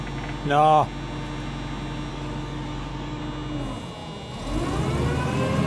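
Large rigging forklift's engine idling steadily, dipping just before four seconds in and then revving up and holding at a higher speed. A brief shouted call is heard about a second in.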